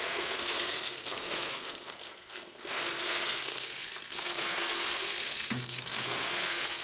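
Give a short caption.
Many land-snail shells clattering and grinding against each other as hands churn them in a plastic tub, scrubbing them with coarse salt. A dense, continuous rattle.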